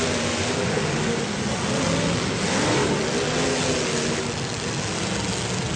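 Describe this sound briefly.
Several demolition derby cars' V8 engines running and revving together: a loud, steady din whose pitch rises and falls as the drivers push against each other.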